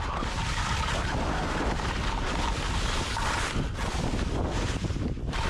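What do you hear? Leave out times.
Wind buffeting the microphone of a skier's action camera, mixed with the hiss and scrape of skis carving soft spring corn snow at speed.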